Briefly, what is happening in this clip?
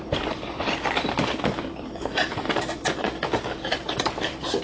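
A cardboard LEGO set box being opened by hand.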